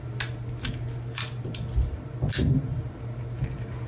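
A 2017 GMC Acadia plastic key fob and its metal key blade clicking as they are fitted back together: about half a dozen sharp clicks, the loudest about two and a half seconds in.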